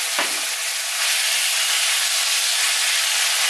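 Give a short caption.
Cubed raw beef sizzling in hot rapeseed oil in a pan as it starts to sear, stirred and spread with a spoon.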